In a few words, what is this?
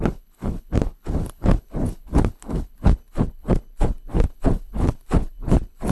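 ear pick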